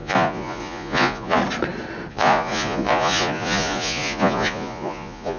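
Sharp knocks and clicks from handling the moulded plastic tool case and its metal tools: about six in the first three seconds, the loudest about two and a half seconds in, then a softer rustling that fades away.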